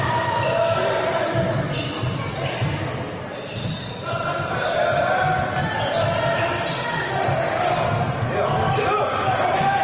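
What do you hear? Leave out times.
Basketball being dribbled on a hardwood gym floor during play, with voices calling out, all echoing in a large gymnasium.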